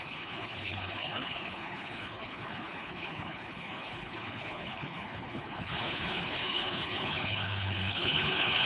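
Heavy truck's engine running as it drives slowly through shallow floodwater, coming closer and growing louder from about five and a half seconds in, loudest near the end.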